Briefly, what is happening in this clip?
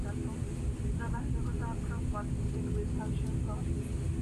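Turboprop airliner's engine and propeller drone heard inside the cabin during the landing rollout on the runway.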